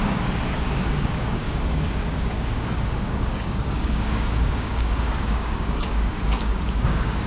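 Rainy city street ambience: a steady low rumble under an even hiss, with a few light ticks between about two and a half and six and a half seconds in.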